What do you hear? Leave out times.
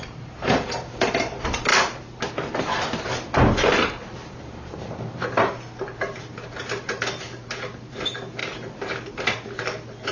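Philips GF 110 portable record player's case being handled and closed by hand: an irregular string of clicks and knocks as the lid is fitted and pressed shut.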